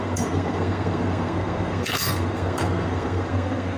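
Metal kitchen bowls and utensils clinking as they are handled and set down, a few separate knocks with the loudest about two seconds in, over a low steady hum.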